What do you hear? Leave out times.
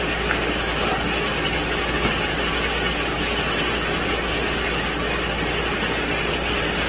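Steady low hum with a faint even hiss: room tone, with no clear sound from the work at hand.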